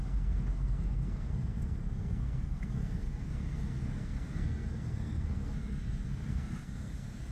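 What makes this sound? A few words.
vehicle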